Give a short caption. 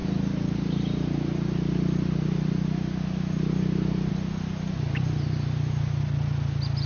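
Outdoor pond-side ambience: a steady low rumble throughout.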